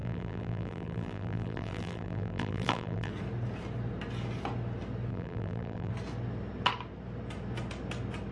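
Metal spatulas scraping and tapping on the frozen steel plate of a rolled-ice-cream pan, lifting up rolled ice cream. There are two sharp metal clanks, about two and a half and six and a half seconds in, and a run of quick taps near the end, over a steady low hum.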